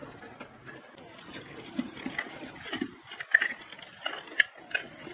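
Small 12 V DC gear motors and mechanism of a DIY luggage-following robot running, with scattered sharp clicks and knocks through the middle.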